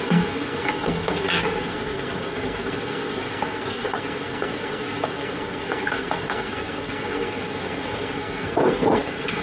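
Mutton pieces frying in hot oil and browned onions in an aluminium pot, a steady sizzle, while a wooden spoon stirs and scrapes. Scattered light taps, and two louder knocks shortly before the end.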